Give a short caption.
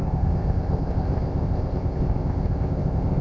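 1996 Honda CMX250C Rebel's parallel-twin engine running under way, climbing in pitch as it accelerates.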